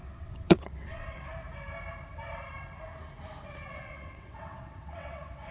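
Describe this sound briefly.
Hunting dogs baying on a rabbit's trail in the distance: a faint chorus of long, overlapping cries, a sign the pack is running the scent.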